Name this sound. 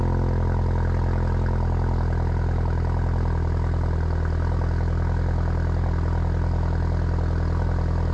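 car exhaust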